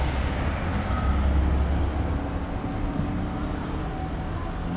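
Truck engine running close by: a steady low rumble that is strongest for the first couple of seconds, then eases a little.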